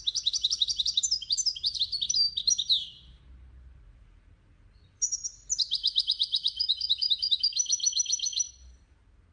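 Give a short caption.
European goldfinch singing.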